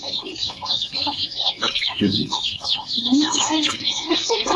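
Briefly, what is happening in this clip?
Domestic chickens clucking now and then over a dense, continuous high chirping.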